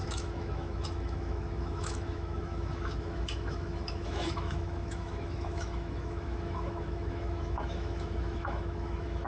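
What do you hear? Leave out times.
Close-up eating mouth sounds: scattered small wet clicks and smacks from chewing and licking food off the fingers, over a steady low hum.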